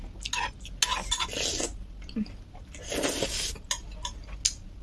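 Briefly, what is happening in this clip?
Someone eating spicy noodles: chewing, with irregular clicks and scrapes of cutlery against a dish.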